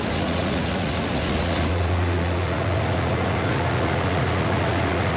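Airboat engine and caged propeller running steadily, a deeper low drone setting in about one and a half seconds in as the throttle comes up and the prop churns the water to pull away.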